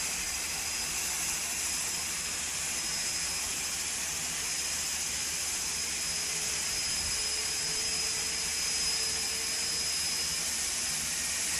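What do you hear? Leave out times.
Twin Otter seaplane's turboprop engine spooling up.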